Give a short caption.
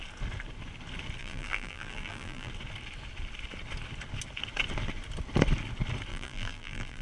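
Mountain bike descending a rocky trail: tyres rolling over loose gravel and the bike rattling, with frequent knocks over bumps, under a steady rumble of wind on the microphone.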